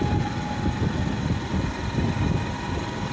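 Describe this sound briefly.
Small motorcycle engine running at low road speed, with a thin steady whine over its hum.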